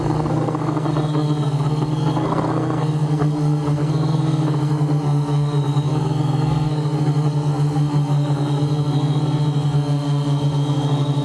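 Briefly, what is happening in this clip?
Quadcopter's electric motors and propellers whining steadily, heard close up from the camera on the craft.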